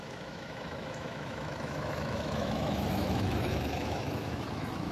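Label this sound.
road vehicle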